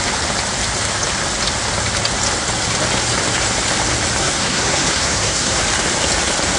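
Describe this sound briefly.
Hail falling steadily.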